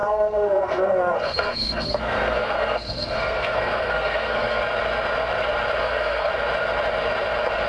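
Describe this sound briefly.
Ranger RCI-69FFC4 10-meter transceiver's speaker giving steady band static as the receiver is tuned across the band.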